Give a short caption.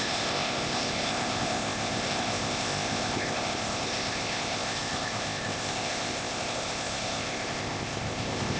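Homemade bandsaw mill running steadily, its engine droning and the band blade slicing teak planks fed through it.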